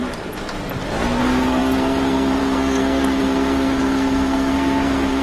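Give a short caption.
Side-by-side UTV engine running at high, steady revs under throttle.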